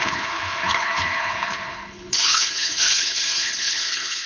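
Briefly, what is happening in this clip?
Electric power tool running steadily with a fixed whine.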